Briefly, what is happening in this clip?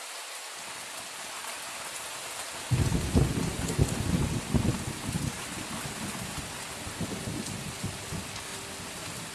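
Steady rain falling.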